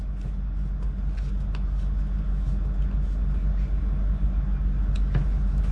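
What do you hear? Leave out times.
Scattered small clicks and taps of hand tools on the parts of an opened MacBook Pro, over a steady low hum.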